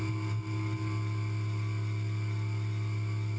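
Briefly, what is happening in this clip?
CNC milling machine spindle running steadily as a small cutter engraves into a metal part under a coolant jet.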